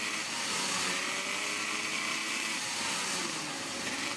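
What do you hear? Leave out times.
Vintage two-stroke snowmobile engines running, one revved up and down several times so that its pitch rises and falls.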